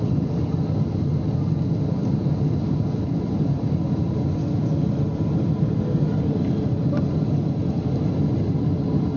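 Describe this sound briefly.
Cabin noise of a Boeing 747-8 landing: a steady rumble of engines and rushing air.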